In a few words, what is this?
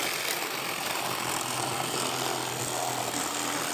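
power tool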